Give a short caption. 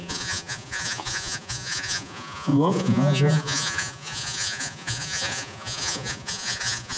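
Marker pen writing on a paper sheet on a whiteboard: a quick run of short strokes as a word is written out.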